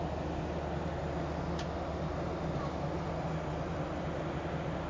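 Steady cabin drone of an airliner in flight: engine and airflow noise with a constant low hum. A faint click about two seconds in.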